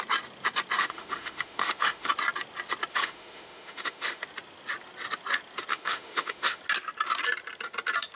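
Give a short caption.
Clinks and rattles of gear being handled.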